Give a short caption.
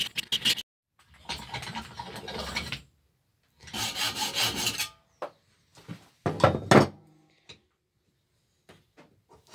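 Hacksaw cutting into the metal no-turn washer clamped in a bench vise.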